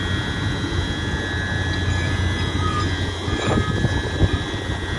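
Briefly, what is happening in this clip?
E68000-class electric locomotive standing with its pantograph up, its equipment running with a steady low hum and a steady high-pitched whine.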